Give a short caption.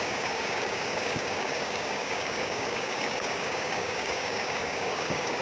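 Steady rain falling, with the rush of a fast-flowing river beneath it.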